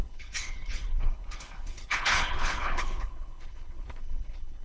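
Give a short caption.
Wind buffeting the microphone, with a constant low rumble.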